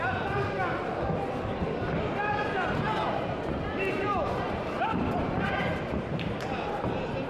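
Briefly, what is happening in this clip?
Voices shouting and calling out in a large hall throughout, with repeated sharp thuds and slaps from the kickboxers' kicks, punches and footwork on the mats.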